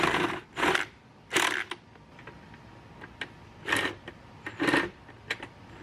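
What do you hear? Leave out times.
Cordless drill/driver whirring in short bursts as it drives screws into an outboard motor's lower cowling, with clicks and knocks between the bursts.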